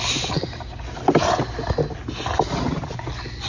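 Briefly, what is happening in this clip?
An English bulldog gnawing on a plastic child's booster seat: irregular sharp clicks and knocks of teeth on the hard plastic, with short hissy breaths between them.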